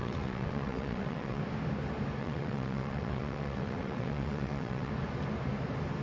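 Steady low rumble with a faint hum: the background noise of a large sports hall.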